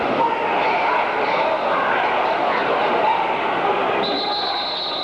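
Gymnasium crowd noise during a wrestling bout: many voices yelling and cheering in a steady din. A steady high tone sounds over it for about the last second and a half.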